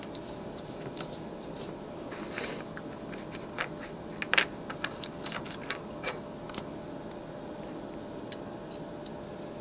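Scattered small clicks and light taps of lock picks, a tension wrench and a padlock being groped for and handled on a desk, bunched in the middle with the sharpest click about four and a half seconds in.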